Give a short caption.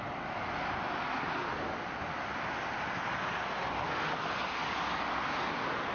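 Motorway traffic heard from a bridge above the carriageway.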